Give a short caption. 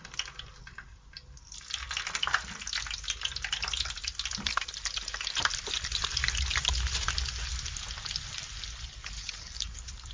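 Chicken samosas deep-frying in hot oil in a frying pan: a steady sizzle with fine crackling.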